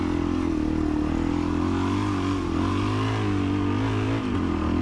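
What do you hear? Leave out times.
Suzuki DR-Z400E's single-cylinder four-stroke engine running under load as the dirt bike is ridden through soft sand.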